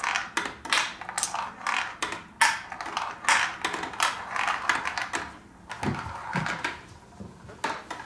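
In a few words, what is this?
pouring water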